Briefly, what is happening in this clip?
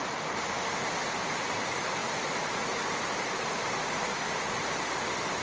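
Shallow river water running over a gravel riffle: a steady, even rushing.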